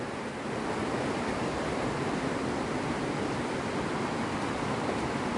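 A steady rushing noise with no distinct events, holding an even level throughout.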